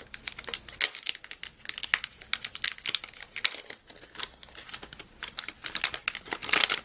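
Plastic anti-static bag crinkling and crackling as its sealed flap is peeled open and the bag is handled: many quick, irregular crackles with no steady rhythm.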